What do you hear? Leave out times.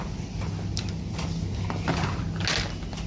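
Supermarket ambience: a steady low hum.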